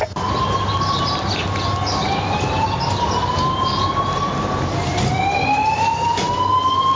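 Fire alarm evacuation tone of the slow-whoop kind: a pitched tone sweeping slowly upward for about three and a half seconds, then starting over low and rising again, over background noise with a few short knocks.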